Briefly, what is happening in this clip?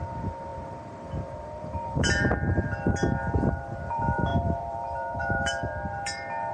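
Wind chimes ringing in gusty wind: several tuned notes struck in clusters and left to ring on, over gusts of wind rushing underneath.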